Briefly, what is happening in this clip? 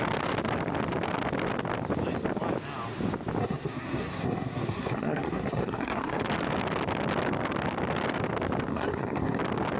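Steady, loud rush of air past an unpowered glider in flight.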